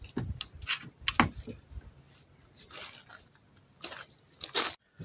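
Small engine parts and tools being handled by hand: a run of light clicks and taps, then a few short rattling scrapes in the second half.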